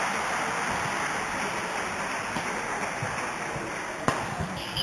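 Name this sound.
applause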